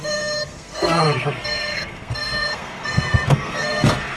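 Skoda Octavia's dashboard warning chime beeping over and over, a little more than once a second. A brief voice sound comes about a second in, and two sharp knocks near the end are the loudest sounds.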